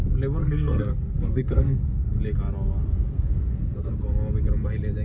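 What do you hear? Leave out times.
Men talking inside a moving car's cabin, over a steady low rumble of engine and road noise.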